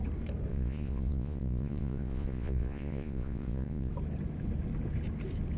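Wet gill net being pulled hand over hand into a small boat, water dripping and splashing off the mesh in faint scattered ticks over a steady low rumble of wind and river water.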